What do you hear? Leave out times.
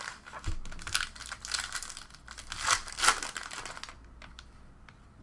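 Hobby box and card pack wrappers of 2018-19 Panini Prizm Basketball being opened by hand.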